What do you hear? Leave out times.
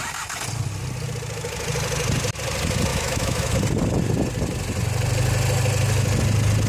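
Škoda Octavia RS's turbocharged four-cylinder engine running at idle, heard close up in the open engine bay.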